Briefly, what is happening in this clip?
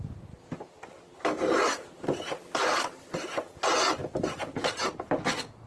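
Hand plane shaving a wooden block down to a marked dovetail angle.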